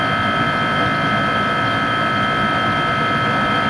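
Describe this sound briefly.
Refrigerator running: a steady hum with a high, even whine over it.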